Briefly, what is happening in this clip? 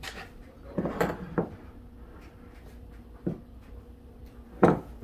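Scattered knocks and clicks of kitchen things being handled on a tabletop, a plastic gallon milk jug and a glass measuring cup among them, as the milk is got ready to pour.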